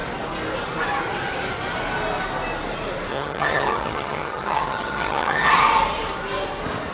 Kansas State Fairgrounds, E 20th Ave, Hutchinson, KS, USA - Northwest Corner, Poultry Building
An Old English Game fowl (black breasted) talks. Other poultry are heard in the background. Stereo mics (Audiotalaia-Primo ECM 172), recorded via Olympus LS-10.
9 September 2017